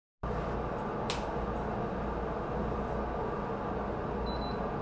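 Steady whir of bench test instruments' cooling fans with a low hum. A single sharp click comes about a second in as the bench power supply is switched on, and a short high beep from the supply follows near the end.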